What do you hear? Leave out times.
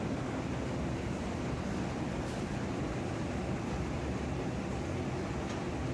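Steady machine noise of an automatic cabinet-door spray-painting line running, its roller conveyor, motors and fans going without a break, with a couple of faint clicks.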